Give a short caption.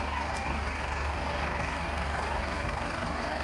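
Truck engine idling steadily with a low rumble.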